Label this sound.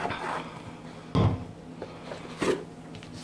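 glue bottle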